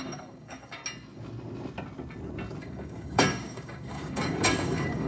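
Metal sliding subframe of a CargoGlide bed slide rattling and scraping as it slides along the base frame's track, with small clinks throughout and two loud clanks about three and a half and four and a half seconds in.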